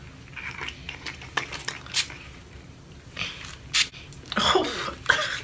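Plastic pump spray bottle of hair detangling product being handled and spritzed: a few short, sharp puffs, the strongest about four seconds in, with sniffing between them as the scent is smelled.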